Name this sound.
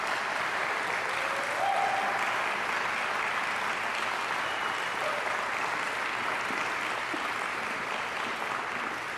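audience applause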